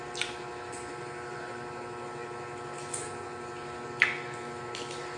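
Someone chewing crunchy guava, with a few short sharp crunches and mouth clicks, the loudest about three and a half seconds in, over a steady electrical hum.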